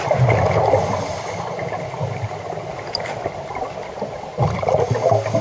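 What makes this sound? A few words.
water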